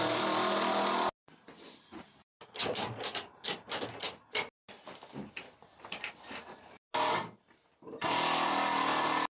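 A ratchet strap clicking as it is cranked tight to pull a leaning wall in. Short runs of a small motor start and stop abruptly, about three times.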